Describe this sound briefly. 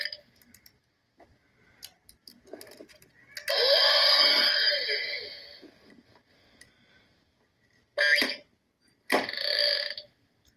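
Burp-like croaking noises, four of them.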